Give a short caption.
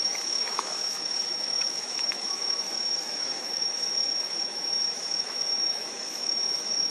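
Crickets trilling continuously in a night-time autumn chorus: one high, steady, slightly pulsing trill, with a fainter lower-pitched trill beneath it.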